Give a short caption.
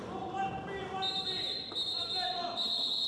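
Voices and shouting echoing in a sports hall during a roller derby bout, with several high, steady referee whistle blasts.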